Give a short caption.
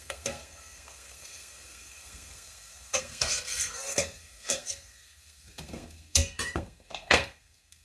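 A cracker frying in hot oil in a stainless steel pot, with a faint sizzle.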